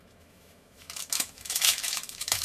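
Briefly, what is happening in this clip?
Foil wrappers of Panini Prizm basketball card packs being torn open and crinkled by hand: a run of sharp rips and crackles.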